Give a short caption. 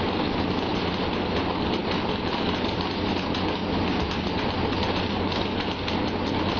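Steady, loud hiss and splash of water spraying onto the sea alongside a pole-and-line tuna boat, like heavy rain. A steady low hum from the ship's engine runs beneath it, with scattered small knocks.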